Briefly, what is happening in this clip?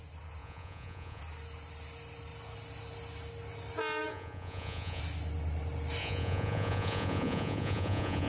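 Diesel locomotive hauling a passenger train approaching with a steady low engine drone.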